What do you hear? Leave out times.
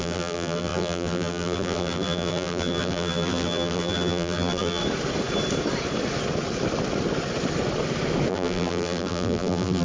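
Steady engine rumble and travel noise from a moving vehicle.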